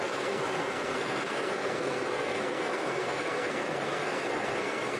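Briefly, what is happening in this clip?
Raypak Hi Delta boiler running in its firing sequence while the hot surface igniter draws current, its combustion blowers making a loud, steady rush of air with faint steady tones.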